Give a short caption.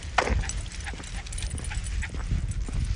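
A dog being walked on a leash along a concrete sidewalk.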